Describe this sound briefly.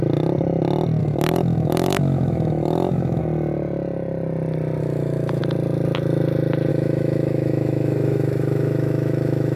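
Romet Ogar 900 moped's small four-stroke single-cylinder engine catching on the kick-start and settling into a steady idle.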